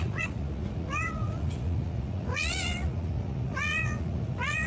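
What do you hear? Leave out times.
Domestic cat giving a string of short meows, about fifteen in all, each rising and falling in pitch, with pauses between them, over a steady low hum.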